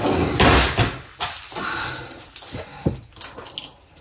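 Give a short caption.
Kitchen items being handled and set down on the counter.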